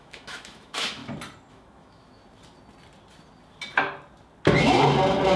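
A few separate clanks and knocks of a steel bar being handled. About four and a half seconds in, a loud steady machine noise starts abruptly, a motor running with a hum of several steady tones.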